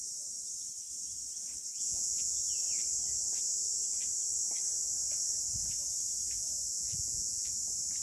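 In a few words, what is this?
cicada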